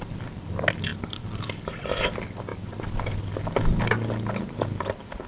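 Close-up mouth sounds of a person biting and chewing soft chicken sempol in spicy sauce, with irregular small clicks and smacks.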